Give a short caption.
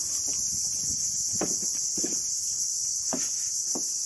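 Steady high-pitched drone of an insect chorus, unbroken throughout, with scattered soft footsteps from someone walking.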